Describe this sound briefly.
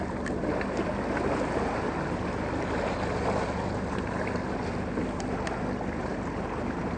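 A boat's engine running steadily under a constant rush and splash of water along the hull.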